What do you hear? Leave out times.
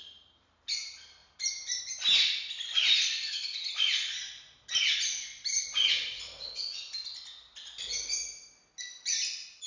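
A flock of peach-faced lovebirds chattering, a dense run of shrill chirps and squawks.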